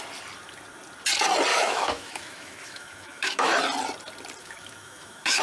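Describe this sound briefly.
Raw chicken pieces sizzling in hot oil and spice masala in a pot as they are stirred with a metal spoon.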